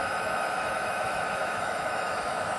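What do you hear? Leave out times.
Handheld heat tool running steadily.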